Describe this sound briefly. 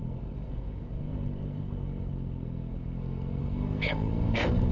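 Yamaha Tracer 9 GT's three-cylinder engine under riding wind and road noise, heard from the rider's helmet.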